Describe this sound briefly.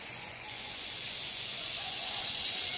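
A chorus of insects calling.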